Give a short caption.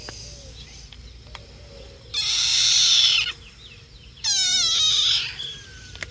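Tabby kitten meowing repeatedly while being petted: about a dozen short, high calls, several falling in pitch.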